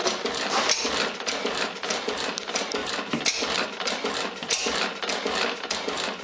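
Schleicher Schumm inverted Otto single-cylinder stationary gas engine running steadily with a rapid, even mechanical clatter. The engine is running well after adjustments.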